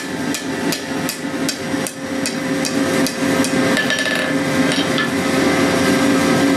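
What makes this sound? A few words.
hammer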